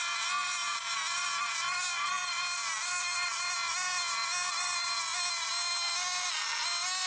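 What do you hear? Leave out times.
Backpack brush cutter's small engine running at high revs as it cuts grass, a steady high-pitched whine.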